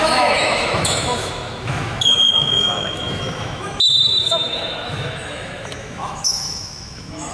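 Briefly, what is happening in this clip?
Basketball game sounds echoing in a large gym: a ball bouncing on the wooden court among players' voices and calls.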